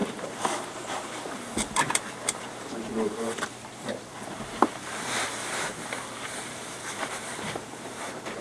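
Room noise under a steady hiss, with a few sharp clicks and knocks about one and a half seconds in, a single louder click about four and a half seconds in, and a brief, faint voice in between.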